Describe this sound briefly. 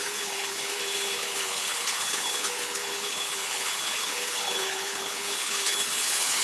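Upright vacuum cleaner running on carpet, its motor whining steadily.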